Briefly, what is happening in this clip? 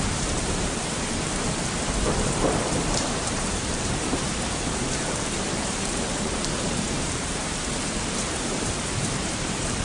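Recorded rainstorm: steady rain hissing, with thunder.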